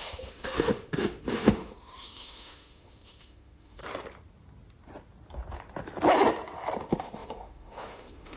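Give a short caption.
Irregular bursts of crinkly, crunchy handling noise as a small zippered pouch is handled and glitter and sequins are tipped out of it onto slime.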